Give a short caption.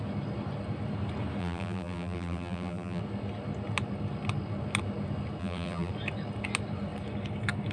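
A kitten eating dry kibble from a plate.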